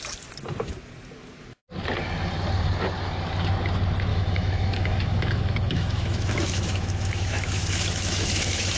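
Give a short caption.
A few light clicks and knocks as a small bass is unhooked by hand.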